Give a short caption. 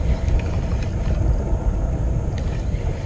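Steady low wind rumble on the microphone aboard a fishing kayak.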